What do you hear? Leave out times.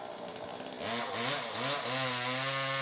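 Newest 258 two-stroke chainsaw on a new Husqvarna chain cutting old teak. The engine runs at high revs under load, its pitch sagging and recovering several times as the chain bites into the wood.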